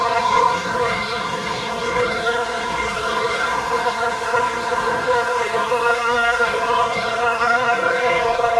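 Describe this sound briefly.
Tornado warning siren sounding a steady tone, several pitches held together as one chord, swelling gently in loudness.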